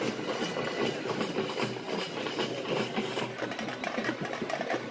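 A motor vehicle's engine running steadily, at a steady, even loudness throughout.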